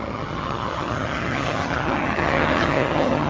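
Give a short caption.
A motor vehicle passing on the road.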